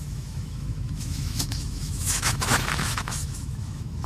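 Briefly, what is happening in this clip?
Steady road and engine noise heard from inside a moving car in city traffic, rising in two louder swells of traffic sound.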